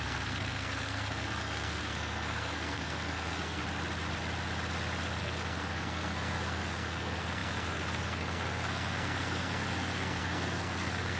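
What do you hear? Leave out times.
Bristol Hercules radial and Rolls-Royce Merlin V-12 aero engines running on ground-run trailers with their propellers turning.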